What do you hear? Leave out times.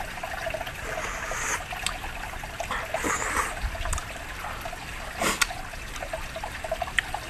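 Steady trickle of a small forest stream, with a few short eating sounds in the foreground.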